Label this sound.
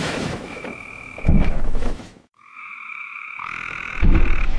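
croak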